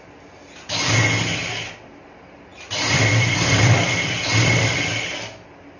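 Electric sewing machine running in two bursts, about a second and then about two and a half seconds, stitching a narrow pintuck along the fabric.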